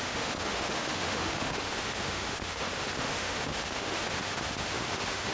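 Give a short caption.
Steady static hiss with a low hum underneath and a few faint crackles.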